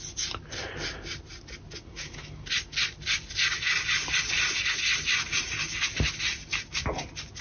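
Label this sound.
paintbrush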